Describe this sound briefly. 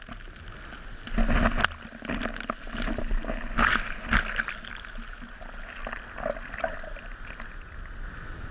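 Sea water sloshing and splashing against a waterproof action camera bobbing at the surface of choppy water, coming in irregular surges.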